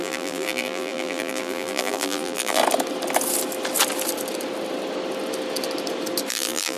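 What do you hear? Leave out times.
Hand tools clinking and clicking as they are picked up and handled, in scattered taps with a few quick clusters, over a faint steady tone.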